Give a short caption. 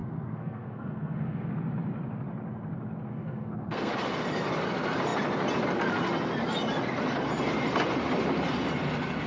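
Rumble of a military column on the move: armoured car and truck engines with the tramp of marching soldiers.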